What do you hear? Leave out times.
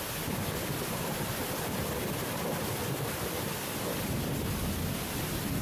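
Steady rain hissing throughout, with long, low thunder rumbles rolling in and out in swells.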